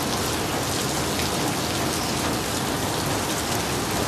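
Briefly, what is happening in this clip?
Steady rain falling on tiled roofs, palm fronds and a wet paved street: an even hiss with a few sharper drop ticks.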